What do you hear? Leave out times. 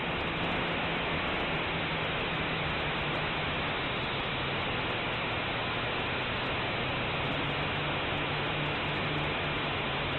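Blade 180 quadcopter's motors and propellers running in flight, heard close up from the aircraft itself as a loud, steady rushing hiss with a low hum that drifts up and down in pitch as the throttle changes.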